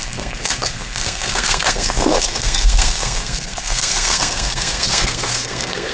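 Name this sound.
plastic wrap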